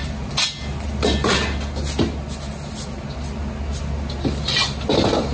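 A metal wok ladle scraping and clanking against a steel wok as fried rice is stirred and tossed: a scattering of sharp clanks, with a quick run of them about five seconds in. A steady low hum runs underneath.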